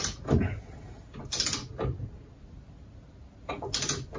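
Torque wrench clicking in three short bursts as it pulls the stainless drawbar of a small CNC mill tight, to a setting of 20 newton metres.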